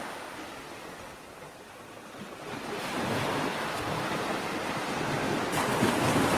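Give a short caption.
Small waves breaking and washing up a sandy beach.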